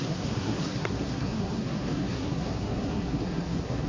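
Steady low rumbling noise with a hiss over it, broken by a few faint clicks in the first second or so.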